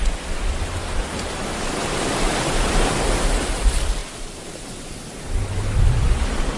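Ocean surf with wind: a rushing swell that builds to a peak about two and a half seconds in, fades, then rises again, with low gusts of wind rumbling on the microphone.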